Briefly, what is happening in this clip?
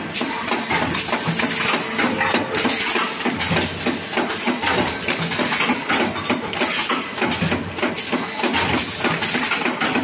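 JBZ-500E 30-ton hydraulic paper plate machine running: a dense, rapid clatter of knocks over a constant high hiss.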